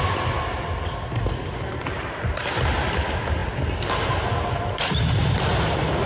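Badminton rally: three sharp racket strikes on a shuttlecock, about two and a half seconds apart, with players' footsteps thudding on a wooden sports-hall floor in between.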